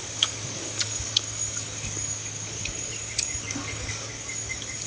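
Close-up eating sounds: rice noodles taken into the mouth and chewed, with a dozen or so short wet mouth clicks and smacks scattered through. Under them runs a steady high insect drone.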